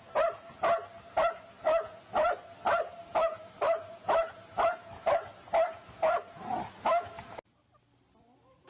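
A dog barking in a steady rhythm, about two barks a second, cut off abruptly near the end. Then a hen's faint, steady low clucking.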